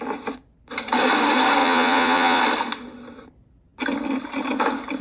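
Ninja personal blender motor running as it blends a berry protein shake, in two stretches with a brief break between them.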